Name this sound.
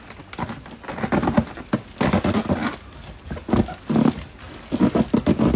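water splashing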